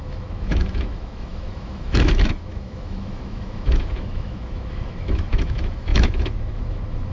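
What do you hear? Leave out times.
Low rumble of wind and rolling over rough asphalt on a moving, low-mounted action camera.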